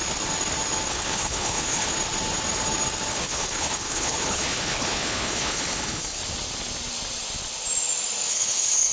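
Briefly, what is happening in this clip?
Garrett GTP30-67 gas turbine running steadily at speed with a high whine over a rushing exhaust.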